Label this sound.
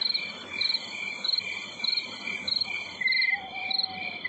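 cricket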